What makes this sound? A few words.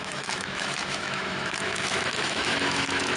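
plastic bag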